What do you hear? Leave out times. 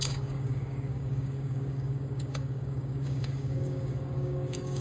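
Plastic zip ties being fastened around a sensor wire.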